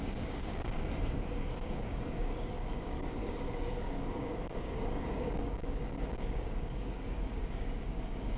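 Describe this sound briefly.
Ride noise inside a New York City R179 subway car at speed: wheels on rail and motor hum, with a few sharp clicks over rail joints.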